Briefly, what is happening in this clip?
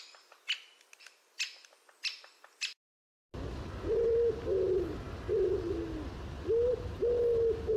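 A European greenfinch calls briefly.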